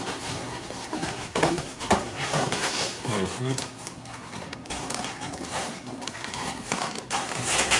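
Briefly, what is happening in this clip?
Light-contact kung fu sparring between two fighters on padded mats: feet shuffling and scuffing, sharp breaths pushed out with the strikes, and light hits.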